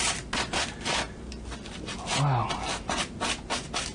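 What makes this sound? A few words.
paintbrush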